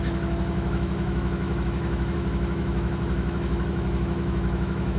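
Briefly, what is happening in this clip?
Portable band sawmill's engine idling steadily, not under load.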